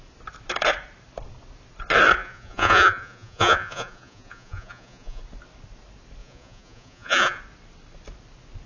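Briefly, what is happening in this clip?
A cardboard box being sealed with clear packing tape from a handheld tape-gun dispenser.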